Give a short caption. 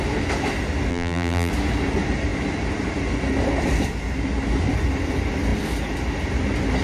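Kotoden 1200-series electric train running at speed, heard from inside the cab: steady rolling rumble, with a few sharp clacks of the wheels over rail joints at irregular intervals.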